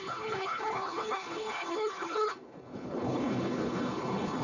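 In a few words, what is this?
bus horn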